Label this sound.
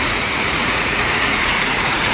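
river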